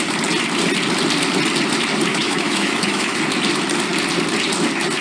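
Audience applauding steadily, starting abruptly as a talk ends.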